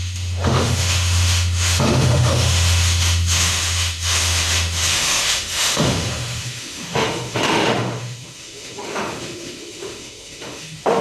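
Noodles sizzling as they are stir-fried and tossed in a wok, a dense run of quick scraping strokes for about five seconds. Then it quietens, with a few sharp clanks of metal on the wok.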